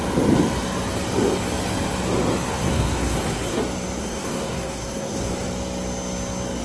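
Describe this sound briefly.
Giraffe Tools 2200 PSI wall-mount electric pressure washer running as its jet sprays a car: a steady motor-and-pump hum under a hiss of spray.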